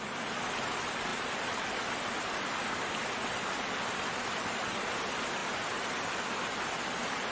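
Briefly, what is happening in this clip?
Water falling from a waterfall in a steady, unchanging rush.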